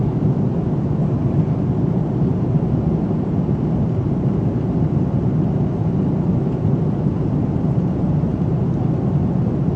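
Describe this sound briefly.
Steady low rumble of cabin noise inside an Airbus A330 MRTT tanker in flight: engine and airflow drone through the fuselage, even and unchanging.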